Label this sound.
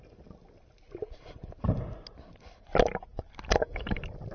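splash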